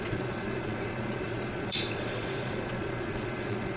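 Baseball trading cards handled by hand over a faint room hum, with one short, sharp click about two seconds in.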